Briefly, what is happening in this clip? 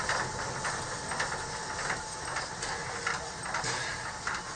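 Prussian T3 (Bismarck type) steam tank locomotive running past on a curve.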